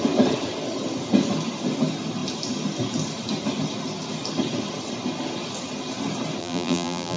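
Rain falling and dripping, a steady hiss with scattered drop ticks.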